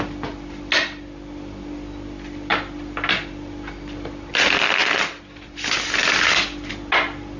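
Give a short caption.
A deck of cards being shuffled by hand: scattered taps and clicks of cards knocking together.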